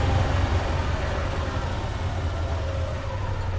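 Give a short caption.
A utility vehicle's engine running steadily and slowly fading, over a low wind rumble on the microphone.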